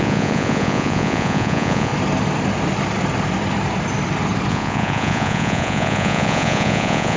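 Diesel engines of hydra mobile cranes, one an Escorts, running steadily as the cranes hold a curved steel truss aloft.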